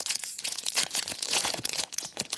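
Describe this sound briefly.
A foil trading-card pack wrapper being torn open and crinkled in the hands, a dense run of crackling.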